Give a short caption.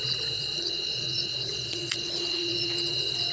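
Night insect chorus of crickets.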